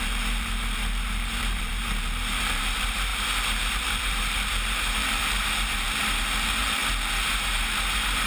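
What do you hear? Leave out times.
Radio-controlled Cessna 185 float plane in flight, recorded onboard. A loud, steady rush of wind and propeller noise runs throughout, under a low motor hum that shifts slightly in pitch.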